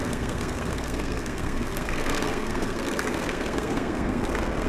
Dinant, Belgium - Charlemagne bridge
Inside the Charlemagne bridge, sound of the water collected in strange curved tubes. Water is flowing irregularly.